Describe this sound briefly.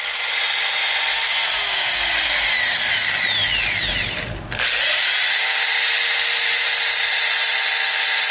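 Hand-held electric drill boring through the steel hoops of an oak wine barrel, running in four long stretches with short pauses between them.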